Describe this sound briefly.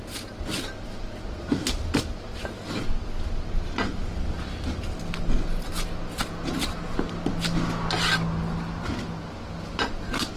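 Chinese cleaver cutting cabbage on a thick round chopping block: irregular knocks of the blade striking the block.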